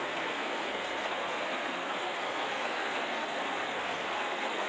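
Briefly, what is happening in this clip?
Heavy rain pouring down steadily on pavement and leaves, a dense even hiss.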